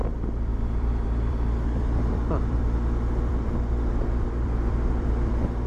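BMW motorcycle cruising steadily in sixth gear at about 60 mph: a constant low engine drone under wind and road noise, heard from the rider's seat.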